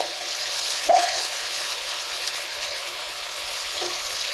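Marinated goat liver sizzling in hot mustard oil with onion and tomato in a kadai as it is stirred, with one sharp knock of the utensil against the pan about a second in.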